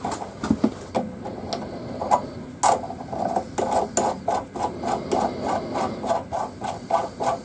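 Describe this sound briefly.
Light metal clicks and ticks of a steel nut being run by hand onto a threaded M10 stud.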